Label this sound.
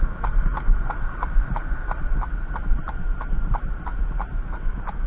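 horse hooves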